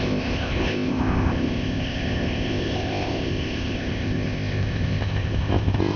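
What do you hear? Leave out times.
Dirt bike engine, heard on board, revving up and dropping back again and again as the bike accelerates, shifts and slows along a motocross track.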